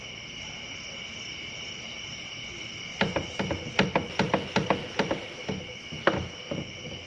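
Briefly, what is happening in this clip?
Night insects chirring steadily as a high, even drone.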